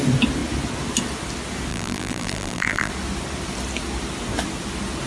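Cabinet drawer sliding open with a short low rumble at the start, then quiet room tone broken by two sharp clicks in quick succession about three seconds in.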